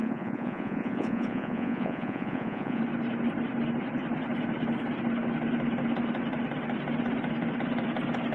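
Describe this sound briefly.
CanArm CP36P industrial ceiling fan running: a steady motor hum under a rush of air from the blades that grows gradually stronger and brighter.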